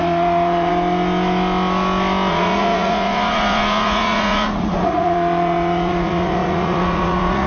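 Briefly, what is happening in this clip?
Citroen Saxo race car's four-cylinder engine at high revs, heard from inside the stripped cabin, its pitch climbing slowly under full throttle.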